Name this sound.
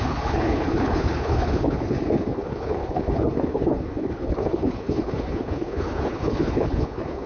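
wind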